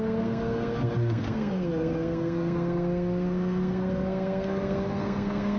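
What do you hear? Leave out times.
Car engine accelerating hard from a standing start in a drag race, heard from inside the cabin.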